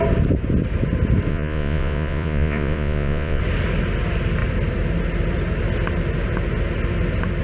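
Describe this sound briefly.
Hydraulic vibratory pile driver clamped onto a large steel pipe pile, running with a dense, steady, rapid buzzing rattle as it vibrates the pile down.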